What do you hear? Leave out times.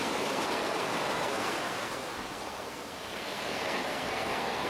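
Small waves breaking and washing up a sandy beach.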